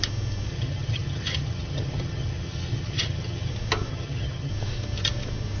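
Scattered small clicks and scratches from a Syrian hamster moving about, over a steady low hum; the loudest click comes near the end.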